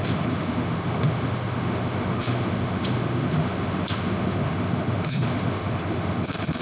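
Plastic Lego bricks clicking and clattering as they are handled and pressed onto a small model vehicle: scattered single sharp clicks, then a quick run of several about two-thirds of the way through.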